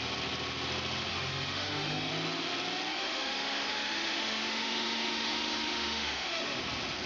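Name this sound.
car engine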